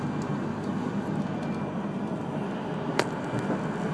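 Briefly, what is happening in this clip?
E3-series Shinkansen heard from inside the passenger cabin: a steady low running rumble of the train on the rails as it comes into a station.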